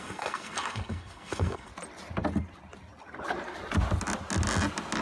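A kayak paddle being handled against a boat ramp's timber edge, giving irregular knocks and scrapes. A short falling vocal sound comes near the end.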